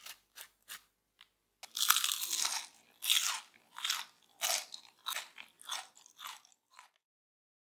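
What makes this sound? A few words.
food tossing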